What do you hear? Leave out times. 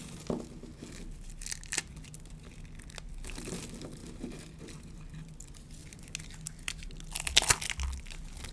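Dry soap curls and flakes crushed and crumbled between the fingers.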